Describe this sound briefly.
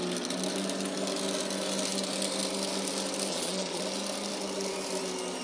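Simulated diesel engine sound from a Sense Innovations ESS One sound module in an RC model tractor, still playing a stock sound file not yet matched to this tractor.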